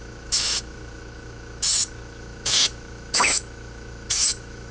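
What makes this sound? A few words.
air blow gun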